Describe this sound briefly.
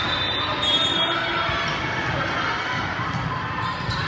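Crowd murmur echoing in a gymnasium during a volleyball game, with thumps of the ball on the floor and on players' hands.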